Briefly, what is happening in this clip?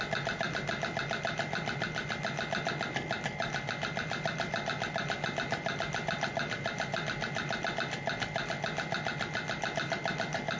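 Homemade electromagnetic beat machine, its coil switched by a reed switch, rattling out a fast, steady, even beat as the driven arm keeps striking its improvised percussion, with a metallic ring over the strokes.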